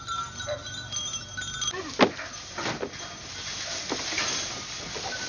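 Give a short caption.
Goats bleating in the field, with steady high chirping in the background.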